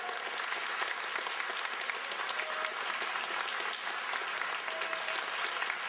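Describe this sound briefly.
Concert audience applauding, dense and steady clapping after a brass band piece.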